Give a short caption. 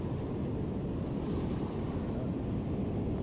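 Ocean surf breaking and washing up the shore in a steady rush, with wind buffeting the microphone.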